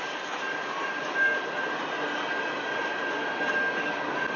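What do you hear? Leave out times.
Freight train of covered hopper cars rolling steadily past. There is a continuous rumble and clatter of steel wheels on rail, a few irregular louder knocks, and a steady high-pitched tone over it all.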